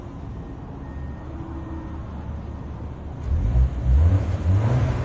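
2024 BMW X1 M35i's 2.0-litre turbocharged four-cylinder on its stock exhaust, idling, then revved a couple of times from about three seconds in. The factory exhaust sounds very quiet and smooth.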